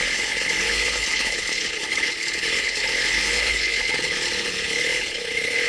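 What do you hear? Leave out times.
Vintage two-stroke trials motorcycle engine running at low speed as it is ridden, its note picking up briefly a few times, heard close up from the rider's own bike.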